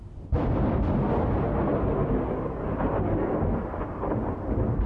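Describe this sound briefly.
Loud thunder.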